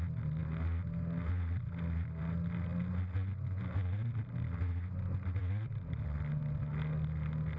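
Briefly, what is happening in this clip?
Jet ski engine running at speed, its pitch rising and falling several times with the throttle, over the rush of water spray and wind buffeting the microphone.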